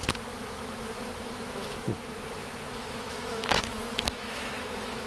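Honeybee swarm buzzing steadily as a low, even hum, with a few brief louder moments. Bees at the hive entrance are fanning their wings to spread the queen's pheromone so that the swarm follows into the box.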